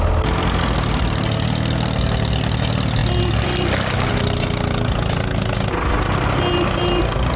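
Engine running steadily at idle, with two short higher tones around three and a half and seven seconds in and a brief scraping hiss near four seconds.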